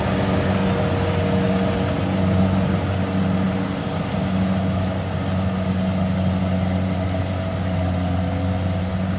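Kubota DC-70 Plus rice combine harvester's diesel engine and threshing machinery running steadily while the machine harvests in a wet paddy.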